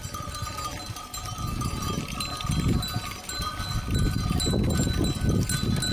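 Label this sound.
cowbell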